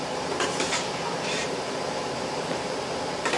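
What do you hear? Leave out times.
Metal ladle clinking against a stainless steel pot as salsa is scooped out.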